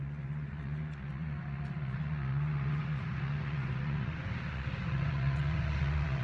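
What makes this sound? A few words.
engine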